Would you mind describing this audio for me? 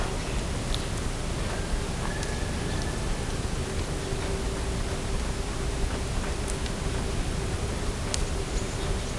Soundscapes > Urban
2025 08 30 07h23 Gergueil Rue du millieu-D104 - Zoom H2n MS 150
Subject : Recording the church bells. Hoping to get a single hit at 07h30. However the bell only rings at 7am 12:00 and 7pm. Date YMD : 2025 August 30, 07h23. Location : Gergueil 21410 Bourgogne-Franche-Comté Côte-d'Or France. Hardware : Zoom H2n in MS 150° mode. Weather : Processing : Trimmed and normalised in Audacity.
MS-150, field-recording, Gergueil, 21410, Cote-dor, France, MS, country-side, Zoom, H2n, ambience, rural, Tascam